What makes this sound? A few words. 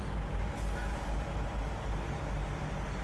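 traffic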